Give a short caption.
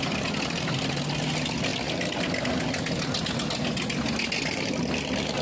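A string of motorcycles riding past one after another, their engines running and revving.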